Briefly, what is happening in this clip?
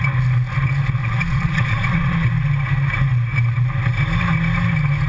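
Engine of a side-by-side utility vehicle driven along a rough forest dirt trail.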